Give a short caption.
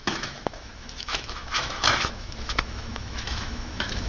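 Irregular soft taps, clicks and rustles of a miniature schnauzer moving about on carpet, over a steady low hum.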